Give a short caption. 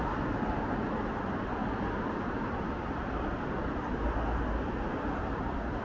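Street traffic noise: a steady rumble of passing road vehicles.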